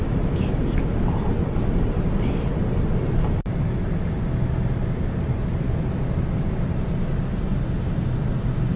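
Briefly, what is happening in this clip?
Steady low drone of an airliner cabin in flight.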